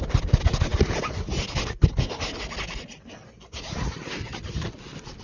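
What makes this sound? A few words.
fabric rubbing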